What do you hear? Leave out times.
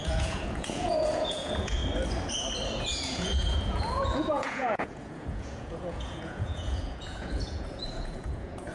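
Table tennis balls clicking back and forth on table and bats in rallies, short sharp ticks at an uneven pace, echoing in a large sports hall, with low thuds of footwork and voices around the hall.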